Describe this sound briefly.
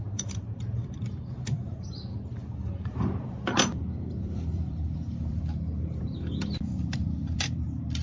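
Scattered small metallic clicks and clinks over a low steady hum.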